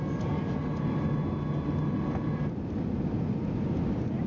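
Steady cabin roar of an Airbus A320-214's CFM56 engines and airflow on approach, heard from inside the cabin over the wing. A faint high whine rides on it and cuts off suddenly a little past halfway.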